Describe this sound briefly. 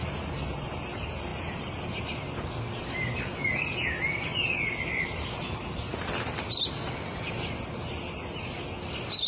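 Sparrow chirping over faint outdoor background noise.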